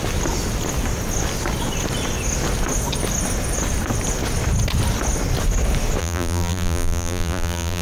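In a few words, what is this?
footsteps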